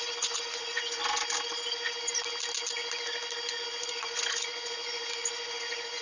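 Dry onion skin crackling and rustling in short, irregular crackles as it is peeled off by hand and with a kitchen knife.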